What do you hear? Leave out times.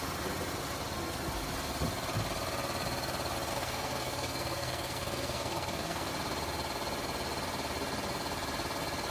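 Automatic toilet paper band saw log-cutting machine running steadily, with a steady high whine over its mechanical noise and occasional short knocks.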